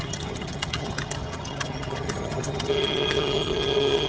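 A vehicle horn blowing one steady note, held for about a second and a half starting about three seconds in. Before it, road noise with scattered light clicks.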